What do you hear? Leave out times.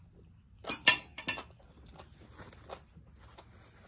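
A person chewing mouthfuls of grilled fish close to the microphone.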